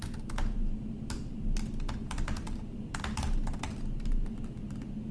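Typing on a computer keyboard: irregular runs of quick key clicks broken by short pauses, over a faint steady low hum.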